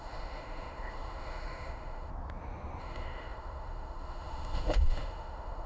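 Golf iron swung at a teed-up ball: a brief whoosh, then one sharp click of the clubface striking the ball about four and a half seconds in, hit as a low stinger shot. Faint open-air background before it.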